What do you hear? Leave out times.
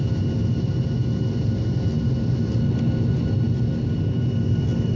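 Steady cabin drone of a Boeing 737-700's CFM56-7B jet engines during the climb after takeoff: a low hum with several steady tones over a rush of noise.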